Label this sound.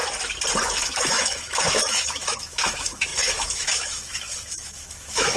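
water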